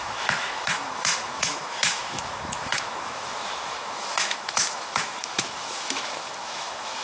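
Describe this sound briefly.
Batoning.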